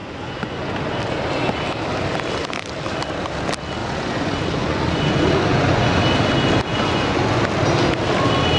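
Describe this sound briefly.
Busy street traffic.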